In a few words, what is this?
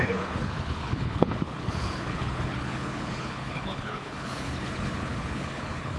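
car engine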